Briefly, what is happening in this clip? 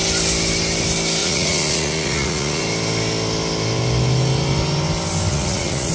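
Pressure washer running with a foam cannon, a steady motor hum under the hiss of the foam spray.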